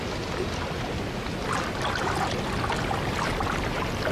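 Ocean water gently lapping and trickling against a floating raft of vegetation: a steady soft wash with faint small splashes.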